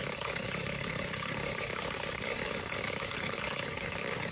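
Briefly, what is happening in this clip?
Small battery-powered DC motor spinning a propeller cut from a plastic bottle, giving a steady whirring buzz.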